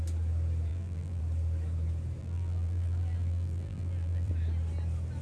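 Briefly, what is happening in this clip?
Lake ferry's engine running with a steady low drone, heard on board while under way.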